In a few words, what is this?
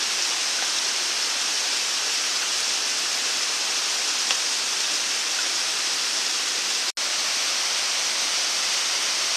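water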